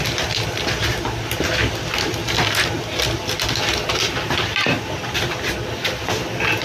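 Cumin seeds and whole spices with a pinch of asafoetida crackling in hot oil in a kadhai, a tadka: faint, irregular pops and ticks, with one louder pop about four and a half seconds in.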